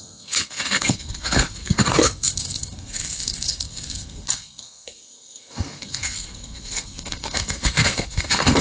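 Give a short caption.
Glossy slime being stretched, pressed and kneaded by hand, giving irregular sticky crackles, clicks and tearing sounds.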